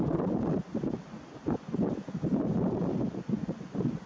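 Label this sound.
wind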